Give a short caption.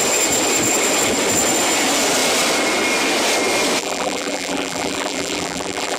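Helicopter engine and rotor running loudly and steadily, with a thin steady high whine over the noise for much of the time.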